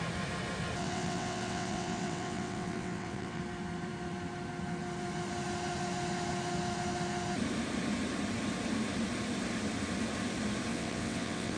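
Steady rushing roar of a wood-fired homemade blast furnace burning under forced air. A steady two-note hum runs from about half a second in and stops about seven and a half seconds in, where the sound changes abruptly.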